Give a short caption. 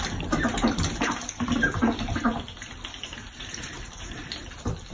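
Ducks giving short, soft quacks and murmurs, with scratchy rustling and pecking in wood shavings.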